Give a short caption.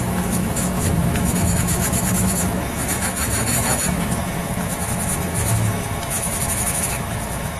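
Graphite pencil scratching faintly on a carved wooden blank in short, repeated drawing strokes.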